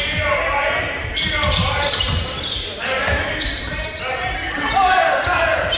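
Live court sound of a basketball game in a gym: a ball bouncing on the hardwood floor, with voices of players and spectators in the hall.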